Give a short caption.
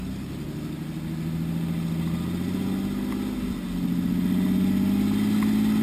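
Engines of lifted off-road rigs revving up and easing off in three long swells as they crawl up a rocky ledge, the loudest as one rig passes close by.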